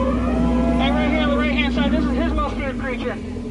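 A man's voice talking over a steady low drone of a tour boat's motor; the lowest part of the drone drops away about two and a half seconds in.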